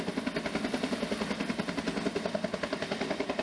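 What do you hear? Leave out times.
Two-bladed firefighting helicopter hovering low, its main rotor beating rapidly and steadily over a constant engine drone while it draws water up a snorkel hose into its belly tank.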